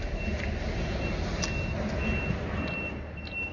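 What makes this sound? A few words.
reversing alarm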